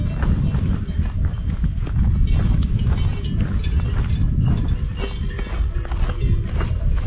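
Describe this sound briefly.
Cowbells on grazing cattle clanking lightly, over a steady low rumble of wind on the microphone.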